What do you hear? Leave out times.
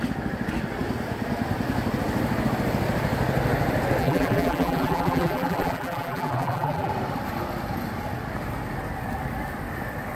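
A rail trolley (a 'skate') rolling past on the railway track, its wheels running on the rails with a rumble and a faint high ringing note.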